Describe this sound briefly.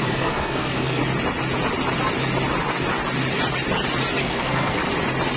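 Small motorboat under way at speed: the engine's steady low drone under the rush and splash of water along the hull.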